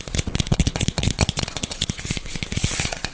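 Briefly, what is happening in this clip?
Close crackling and rustling.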